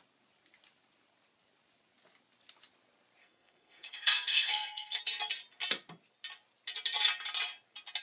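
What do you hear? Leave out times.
Scattered light clicks and ticks from plastic Zip Toggle drywall anchors being fitted.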